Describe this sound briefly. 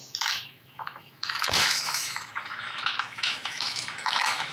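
Oreo cookies dropped into the steel hopper of a meat grinder, knocking and clattering against the metal.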